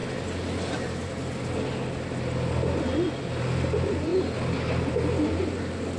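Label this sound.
pigeon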